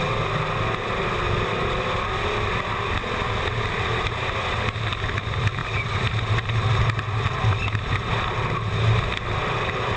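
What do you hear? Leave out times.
Race car engine heard from on board, running hard and steady as the car laps a paved oval.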